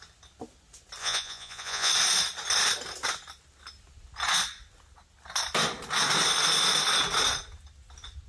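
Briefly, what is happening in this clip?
Plastic garbage bags full of empty cans and bottles being lifted and loaded into a wheelbarrow: the bags rustle and the containers clink inside them, in several bursts.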